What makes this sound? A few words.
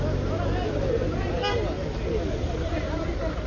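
police van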